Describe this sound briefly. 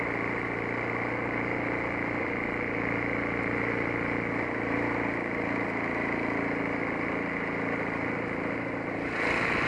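A 6.5 hp PPF Wood Duck mud motor, a small single-cylinder four-stroke engine driving a long-tail propeller, runs steadily at speed, pushing the boat along. A rushing hiss over the engine drone swells and fades several times.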